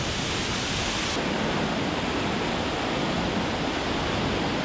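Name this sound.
waterfall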